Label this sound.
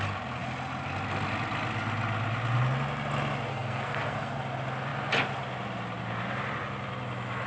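diesel engine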